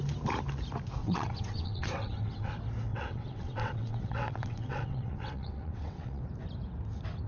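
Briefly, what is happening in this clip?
Two dogs play-fighting.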